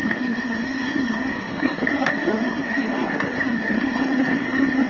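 Steady rolling noise of a bicycle ridden along a rough pavement beside road traffic: a constant low hum with a thin steady high tone, and a couple of sharp clicks, one about two seconds in and one near the end.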